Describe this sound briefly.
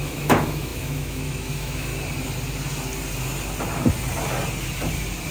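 Steady low machine hum.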